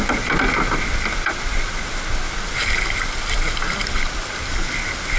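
River water rushing and lapping against a drifting boat's hull, with a steady low rumble of wind on the microphone. A few short, sharp sounds come in the first second and a half.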